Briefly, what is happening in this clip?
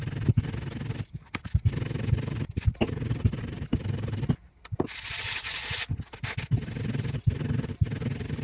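Wooden rolling pin rolling dough out flat on a silicone baking mat, with rubbing, scraping and many small clicks and knocks from the pin and hands.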